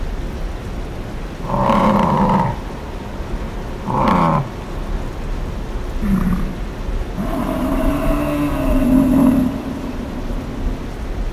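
Water buffalo calling: short bellows about one and a half, four and a half and six and a half seconds in, then a longer, wavering bellow from about seven and a half to nine and a half seconds in.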